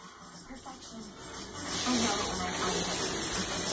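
A child blowing into the valve of a blue plastic inflatable: a breathy rush of air that grows louder about halfway through.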